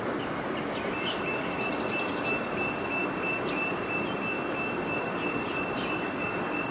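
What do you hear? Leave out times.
Steady outdoor background noise, a broad even hiss and hum.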